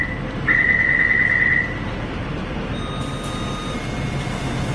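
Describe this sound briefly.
Taipei Metro door-closing warning: three long, steady high-pitched beeps in quick succession over the station hum, signalling that the train and platform screen doors are about to close.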